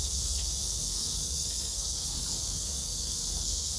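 Steady, high-pitched chorus of insects, even and unbroken, over a low steady rumble.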